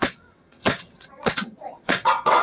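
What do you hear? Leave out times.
Hand hammer striking a red-hot iron meat-cleaver blank on an anvil block.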